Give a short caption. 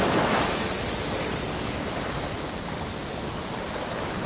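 Sea surf.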